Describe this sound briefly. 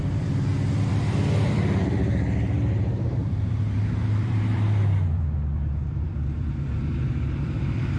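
Engines of classic Chevrolet C10 pickup trucks rumbling as they roll slowly past one after another.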